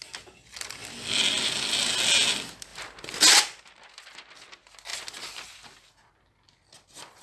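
Brown masking paper pulled off the roll of a Fast Mover FMT4100 dispenser, rustling for about a second, then torn off sharply against the dispenser's metal cutter bar.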